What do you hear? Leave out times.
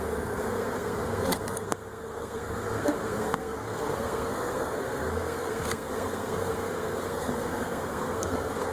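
A wild honeybee colony buzzing steadily, the bees stirred up by the cutting of their combs, with a few sharp clicks.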